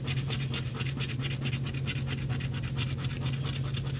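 A copper penny scraping the coating off a paper scratch-off lottery ticket in quick back-and-forth strokes, several a second, stopping shortly before the end.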